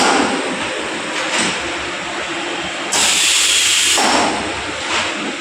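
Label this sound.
pneumatic machine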